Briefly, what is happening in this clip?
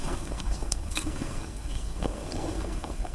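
Close-miked chewing of sakura chiffon cake with whipped cream.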